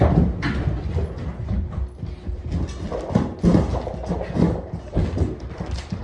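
Rottweilers' paws and claws clattering on a hardwood floor as the dogs walk in, a run of quick irregular clicks and thuds, with a sharp knock at the start.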